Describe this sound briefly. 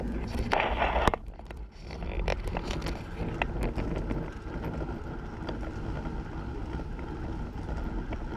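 Recumbent trike rolling over a concrete path.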